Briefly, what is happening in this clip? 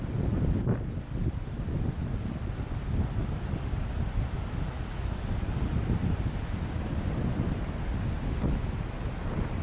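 Strong wind buffeting the camera microphone in uneven gusts, a loud low rumble, over the rush of river current.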